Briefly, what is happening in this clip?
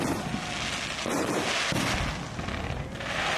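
Aerial fireworks going off in quick succession: repeated booms from bursting shells, with bouts of crackling from the star bursts.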